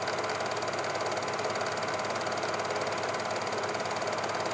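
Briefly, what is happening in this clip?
Super 8 film projector running: a steady, even mechanical clatter and whirr.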